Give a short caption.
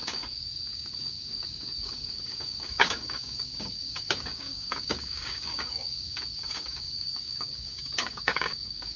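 Insects droning at one steady high pitch throughout, over scattered sharp knocks and taps.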